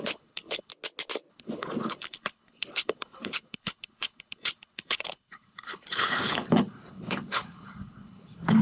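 Hammer blows on a wooden block held against an old electric drill's metal motor housing, driving the rusted field coil out: a quick run of sharp knocks, about three or four a second, for the first half. Then a scraping as the loosened coil slides in the housing, and one heavy knock near the end.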